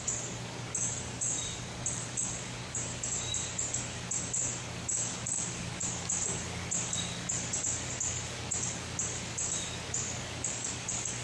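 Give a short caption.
Yard ambience.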